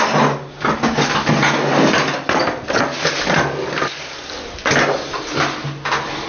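Thin plastic drop-cloth sheeting rustling and crinkling in a run of irregular strokes as it is handled and smoothed against the wall. A steady low hum runs underneath.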